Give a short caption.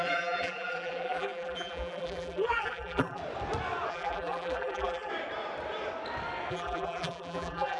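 Sports hall crowd noise with voices and cheering, broken by several sharp smacks of a volleyball being hit.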